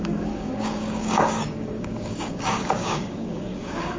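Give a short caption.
Sakai Takayuki 33-layer Damascus gyuto knife dicing a tomato.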